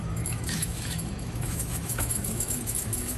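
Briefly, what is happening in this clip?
Round wax brush scrubbing white wax into a stained timber board: faint, irregular scratchy bristle strokes over a steady low hum.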